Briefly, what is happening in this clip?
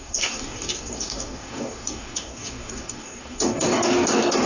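Battered green chillies (mirchi bajji) deep-frying in hot oil in an aluminium kadai.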